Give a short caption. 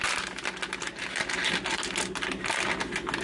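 Plastic minifigure blind bag crinkling as it is torn open and handled, with small plastic LEGO pieces clicking against each other.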